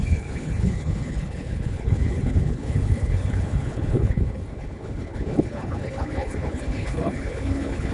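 Street traffic noise: a low, uneven engine rumble with a thin high whine that falls in pitch over the first couple of seconds and then holds steady.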